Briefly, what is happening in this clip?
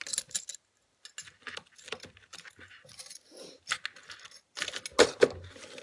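Clear plastic compartment tackle box full of spinnerbait trailer hooks being handled and shifted on a countertop: a run of sharp plastic clicks and knocks, with small metal hooks rattling inside.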